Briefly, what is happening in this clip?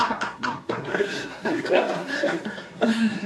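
Men laughing and chattering over one another.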